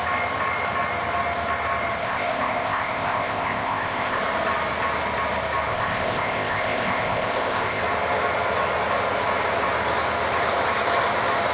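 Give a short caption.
Diesel-hauled passenger train passing close: the locomotive's engine runs with a steady whine.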